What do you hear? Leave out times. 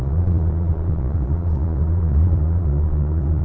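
Car cabin noise while driving on a wet motorway: a steady low rumble of tyres and engine.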